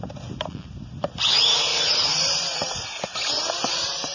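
Toy quadcopter's four small electric motors and propellers spinning up with a sudden high whine about one and a half seconds in, the pitch wavering up and down as it lifts off and flies.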